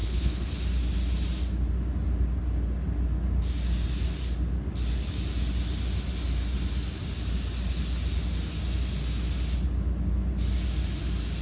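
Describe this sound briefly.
Compressed-air paint spray gun spraying a truck fender.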